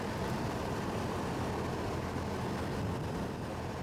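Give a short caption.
Cessna 172's piston engine and propeller droning steadily, heard from inside the cabin on final approach.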